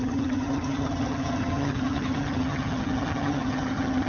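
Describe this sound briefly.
Tiger I tank's Maybach V12 petrol engine idling steadily.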